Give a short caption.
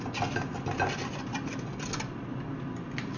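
Aluminium foil crinkling, with a metal fork clicking and scraping against ceramic dishware as a steak is lifted out of its foil wrap onto a plate.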